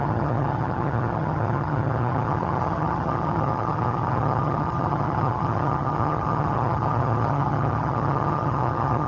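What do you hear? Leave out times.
Steady drone of a drilling rig's machinery as the pipehandler works.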